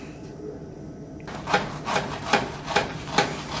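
A knife sawing through a long crusty sandwich roll, a quick run of short scraping strokes, several a second, starting after a quiet second and a half.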